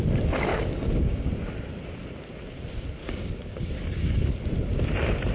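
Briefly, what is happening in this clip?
Skis hissing through powder snow in repeated swells as the skier turns down the slope, over a steady rush of wind on the microphone.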